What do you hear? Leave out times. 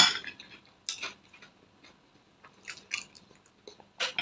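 Chewing and mouth sounds of a person eating bread with fried egg, picked up close by a clip-on microphone.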